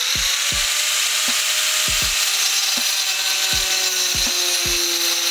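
Angle grinder with a 115 mm tungsten-carbide-grit wood-cutting disc running under load as it cuts through multilayer plywood, a steady loud whine and rasp whose pitch dips slightly as the disc bites.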